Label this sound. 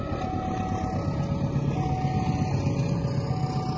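level crossing alarm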